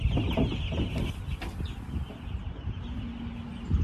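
A brooder full of chicks about two weeks old peeping continuously in a dense high-pitched chorus that fades out about halfway through.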